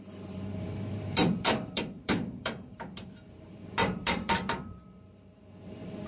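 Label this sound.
hammer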